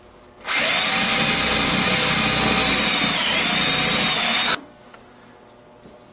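Power drill spinning a 2-inch hole saw through a wooden board, starting about half a second in and running steadily for about four seconds. Its pitch sags briefly under load near the end, and then it stops suddenly.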